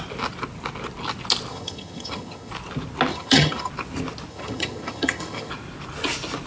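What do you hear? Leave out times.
Close-miked chewing of a vegetable and shrimp stir fry with lettuce: steady soft mouth sounds, broken by several sharp crisp crunches.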